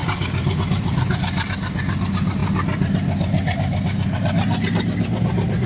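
Mahindra Bolero's diesel engine running steadily with a low, even hum.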